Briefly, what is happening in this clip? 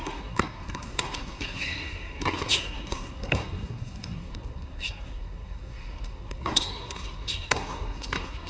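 Tennis balls struck by rackets and bouncing on an indoor hard court during rallies.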